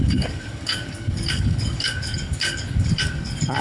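Flagpole halyard ropes slapping against hollow metal flagpoles in a strong wind: irregular clinks and knocks with a metallic ring, roughly two or three a second, like a 'symphony' of 'dok dok' sounds. A low wind rumble on the microphone runs under them.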